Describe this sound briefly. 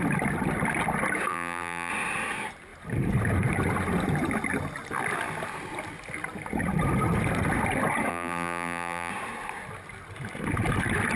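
Scuba diver breathing through a regulator, heard underwater: long gurgling rushes of exhaled bubbles in a slow cycle.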